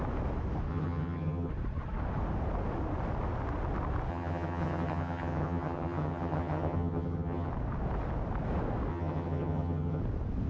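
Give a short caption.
Loud, steady wind rushing over the camera microphone from the airspeed of flight under a speed wing, easing briefly a few times.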